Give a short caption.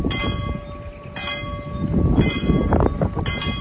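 Level-crossing warning bells ringing in an even, steady rhythm.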